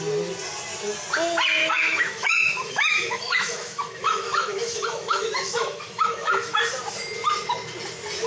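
Pomeranian dog barking and yipping in a quick run of short, high calls, about two or three a second, starting about one and a half seconds in and stopping near the end.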